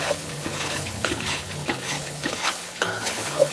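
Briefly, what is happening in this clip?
Venison browning in an enamelled Dutch oven, sizzling steadily as a wooden spoon stirs and scrapes through the meat, with frequent small pops and clicks.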